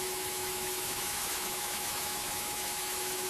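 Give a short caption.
Bacon strips sizzling in a hot stainless steel frying pan.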